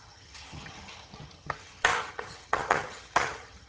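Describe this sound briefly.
Chalk writing on a chalkboard: short, irregular taps and scratches as words are written out.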